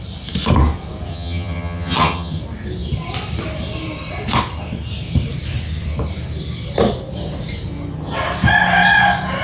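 Kitchen knife striking a thick wooden chopping board while an onion is peeled and cut: about seven sharp, irregularly spaced knocks, the loudest about two seconds in.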